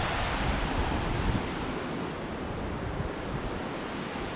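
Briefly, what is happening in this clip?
Surf breaking and washing up onto a sandy beach in a steady rushing hiss.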